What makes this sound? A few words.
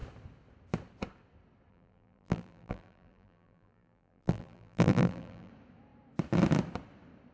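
fireworks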